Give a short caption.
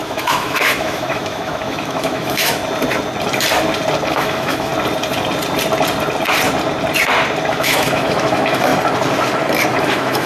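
Kitchen work.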